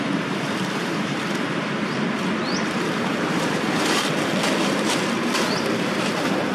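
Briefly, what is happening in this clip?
Dry fallen leaves crackling and crunching under a macaque's feet as it walks through leaf litter.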